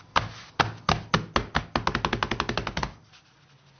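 Hands patting and pressing two flatbreads laid together on a stone countertop: a run of knocks and taps that quickens into a fast patter and stops about three seconds in.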